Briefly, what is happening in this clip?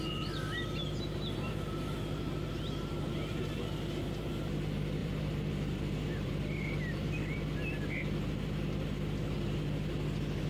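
Steady electric whir of a radio-controlled scale crawler's motor and gearbox as it creeps over rough ground.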